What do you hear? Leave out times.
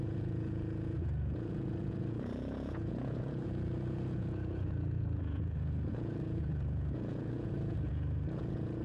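Yamaha Raptor 700R sport quad's single-cylinder four-stroke engine running under way, its pitch rising and falling as the throttle is worked, with rattles and knocks from the machine over the rough dirt trail.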